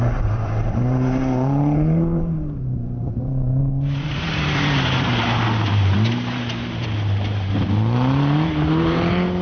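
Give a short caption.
Rally cars driven hard on a tarmac stage, engines revving high and dropping again and again through gear changes and braking as they pass, with some tyre squeal. The sound changes abruptly a couple of times, where one pass gives way to another.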